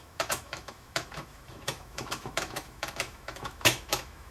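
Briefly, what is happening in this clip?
Irregular sharp clicks and taps of small parts, screws and hand tools being handled while gauges are fitted and screwed into a 1973–87 Chevy truck instrument cluster.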